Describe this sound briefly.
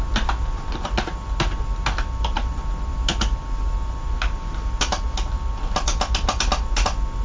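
Typing on a computer keyboard.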